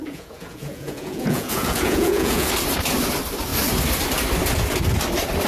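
Serbian Highflyer pigeons cooing in a cage, with a dense rustling, crackling noise from about a second in.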